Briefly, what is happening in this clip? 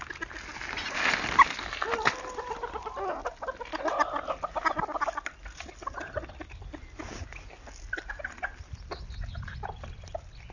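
A flock of Serama bantam chickens clucking while they feed, with many short clicks of pecking at gravel.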